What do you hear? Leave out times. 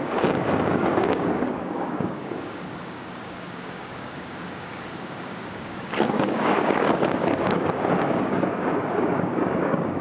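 Thunderstorm: rain falling with thunder.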